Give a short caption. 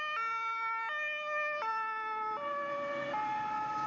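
German two-tone emergency vehicle sirens (Martinshorn) of an emergency doctor's car and an ambulance, switching between a high and a low note in a steady rhythm.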